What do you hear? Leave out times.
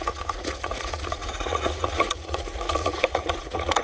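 Ride noise from a camera on a moving mountain bike: wind buffeting the microphone as a heavy low rumble, with the bike rattling over rough ground.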